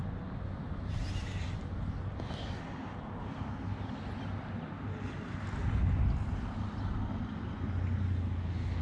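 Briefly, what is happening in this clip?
Road traffic.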